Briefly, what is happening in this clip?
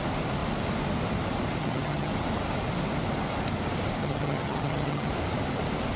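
Steady, unbroken rush of falling water, as at a waterfall.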